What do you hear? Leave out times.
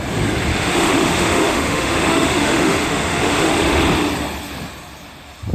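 A JR Central 313 series electric train passing close at speed.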